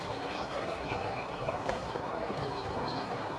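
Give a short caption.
A herd of African elephants wading and splashing through a waterhole: a steady, dense wash of churning water.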